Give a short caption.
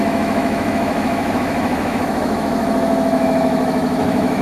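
Samsung Eco Bubble washing machine running through its wash.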